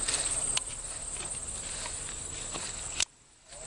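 Crickets trilling steadily at a high pitch over footsteps through mown grass. About three seconds in, everything cuts off abruptly with a click into near silence.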